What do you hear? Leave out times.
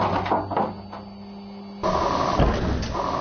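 CNC milling machine cutting metal: a steady pitched spindle whine with a high hiss.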